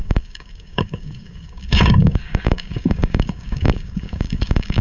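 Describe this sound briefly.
Underwater sound picked up by a camera in its housing.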